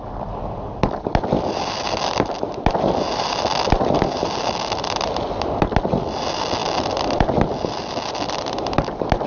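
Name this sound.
firework cake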